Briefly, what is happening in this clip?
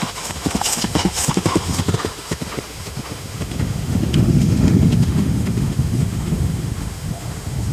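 A horse galloping on grass.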